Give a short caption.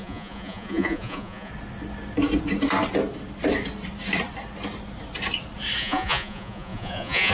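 Rear axle of a 1982 Honda Goldwing GL1100 being pulled out through the wheel hub and swingarm: metal-on-metal scrapes and clinks, with several sharp knocks.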